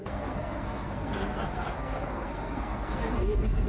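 Tour bus engine running with a steady rumble, heard inside the cabin under passengers' voices. The low rumble grows heavier about a second before the end.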